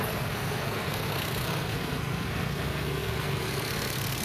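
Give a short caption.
Steady road traffic: motorcycles, cars and small pickup trucks passing with a continuous engine rumble and tyre noise.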